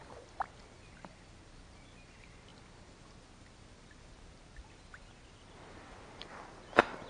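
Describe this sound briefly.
Oars dipping and pulling through water in slow, soft strokes.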